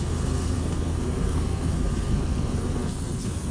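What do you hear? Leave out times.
PAZ-32054 bus engine idling steadily, heard inside the passenger cabin while the bus stands still.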